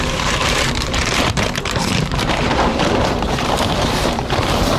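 Brown paper takeout bag and its receipt crinkling and rustling close up as they are handled, a dense crackle with many small clicks.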